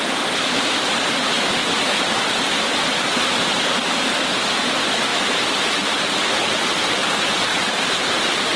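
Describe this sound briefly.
Small rocky forest stream running over stones and down a little cascade: a steady, unbroken rush of water.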